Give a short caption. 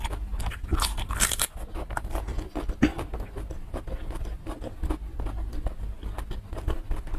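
Close-up mouth sounds of a person biting and chewing crunchy raw green vegetables with rice: dense, irregular wet crunches and clicks throughout.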